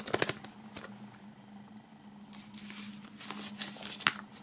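Plastic shrink-wrap foil being slit with a knife and peeled off a CD's thin cardboard sleeve: faint scratching and crinkling, busier in the second half, with a sharp click near the end. A faint steady hum lies underneath.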